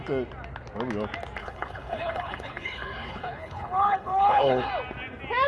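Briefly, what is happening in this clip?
Several short, loud shouts from people on and around a soccer field, each call bending up and down in pitch.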